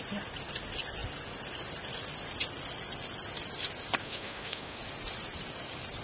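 Night insects trilling steadily on one high pitch, with a few faint clicks.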